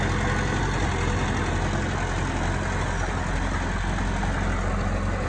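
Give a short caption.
Heavy diesel engine of earthmoving machinery running steadily, its note shifting a few times, with a few sharp knocks.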